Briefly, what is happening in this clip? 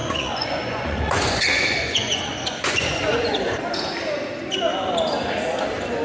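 Badminton doubles rally on a hardwood gym court: sharp racket strikes on the shuttlecock at irregular intervals, with sneakers squeaking on the floor, echoing in a large hall with voices in the background.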